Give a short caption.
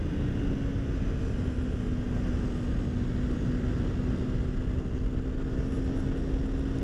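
Honda CBR250R's single-cylinder engine running at a steady cruise on the road, under loud, steady wind rush on the microphone.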